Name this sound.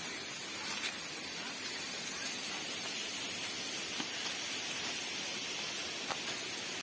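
waterfall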